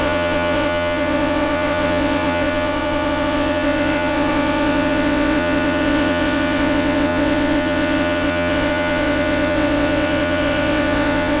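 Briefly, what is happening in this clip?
Scale Long Ranger RC helicopter's engine and rotor running loud at a steady, high-pitched whine, the pitch holding almost constant in low flight.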